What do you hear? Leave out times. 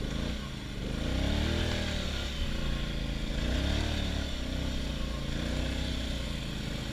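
ATV engine under way.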